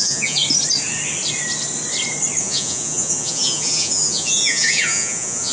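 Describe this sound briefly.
Forest birdsong.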